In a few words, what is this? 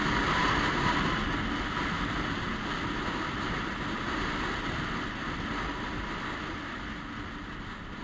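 scooter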